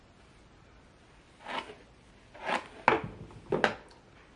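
Four short rustling and knocking noises from small objects being handled, the two sharpest about three and almost four seconds in.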